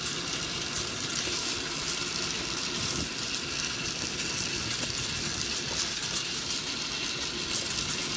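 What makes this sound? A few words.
bike trailer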